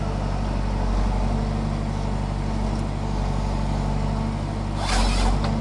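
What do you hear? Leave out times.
The diesel engine of a Valtra N101h forestry tractor runs steadily while it drives the crane and the Nisula 325H harvester head.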